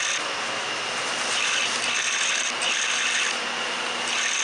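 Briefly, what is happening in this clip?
Thin plastic trash-bag sheeting rustling and crinkling in three bursts, over a steady hum.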